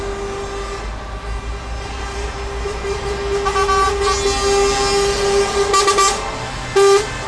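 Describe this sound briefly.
Heavy trucks in a slow convoy passing close by with their diesel engines running while they sound air horns.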